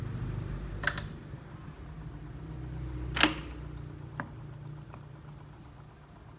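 TEAC A-6010 reel-to-reel tape deck having its transport push-buttons operated: a few sharp mechanical clicks, a double one just after half a second in and the loudest about three seconds in, over a low steady hum.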